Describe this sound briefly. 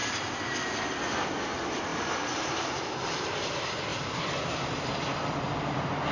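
Airbus A320's twin jet engines on landing approach, passing close.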